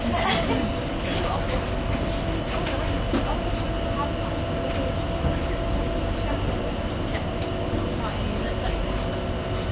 interior underground subway metro train several stations
interior, station, train, tunnel, light-rail, arrives, travel, travelling, underground, arrive, departing, departs, arrival, leaves, leaving, subway, field-recording, metro